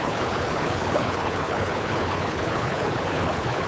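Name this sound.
frog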